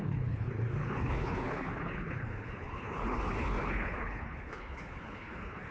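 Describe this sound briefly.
Road traffic going by, cars passing one after another.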